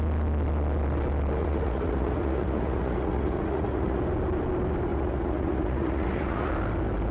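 Loud, steady vehicle running noise with heavy low rumble and a droning tone that drops slightly in pitch about one and a half seconds in, then holds steady.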